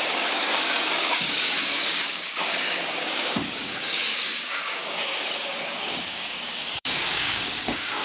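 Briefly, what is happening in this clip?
Carpet-cleaning extraction wand pulled across carpet, its suction giving a steady, loud rushing hiss of air and water.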